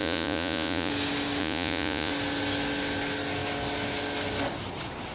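Vacuum cleaner motor running with a steady whine and hiss, cutting off abruptly near the end and leaving only faint background noise with a few light clicks.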